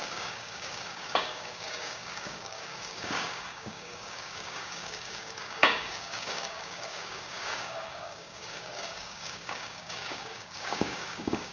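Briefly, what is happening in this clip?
A plastic-gloved hand rubbing butter into flour and sugar in a stainless steel bowl: a steady gritty rustle with a few sharp knocks against the bowl, as the butter is worked through the dry ingredients.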